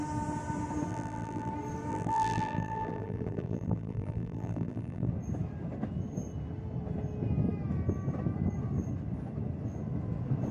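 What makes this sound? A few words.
steam train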